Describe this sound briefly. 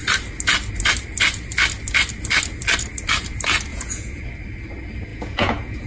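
Salt and pepper grinder twisted over the pan, giving a quick even run of about a dozen ratcheting clicks.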